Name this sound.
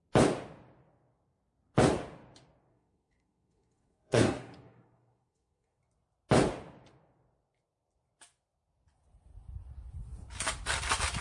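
rifle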